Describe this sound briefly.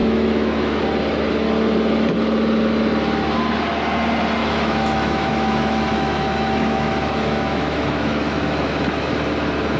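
Hydraulic excavator's diesel engine running steadily.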